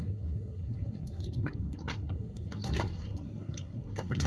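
Harbour water lapping against a moored boat's hull, with small slaps and drips scattered through it.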